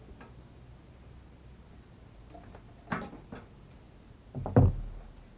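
A few light clicks and then a louder knock with a dull thud near the end, from trailer hub parts being handled on a wooden workbench; otherwise near quiet.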